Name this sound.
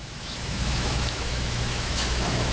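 background noise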